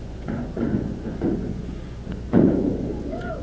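A candlepin bowling ball crashing into the wooden pins: one sudden clatter about two seconds in that dies away quickly.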